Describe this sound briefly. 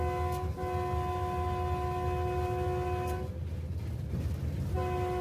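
Locomotive air horn sounding long, steady warning blasts.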